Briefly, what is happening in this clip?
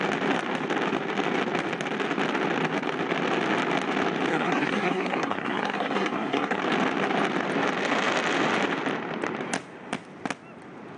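Fireworks finale barrage: aerial shells bursting in rapid succession, so many overlapping bangs that they merge into one continuous rumble.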